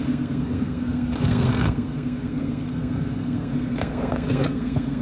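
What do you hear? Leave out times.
A cardboard shipping box being opened and unpacked by hand.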